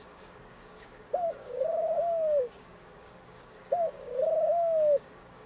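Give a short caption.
Rock pigeon cooing.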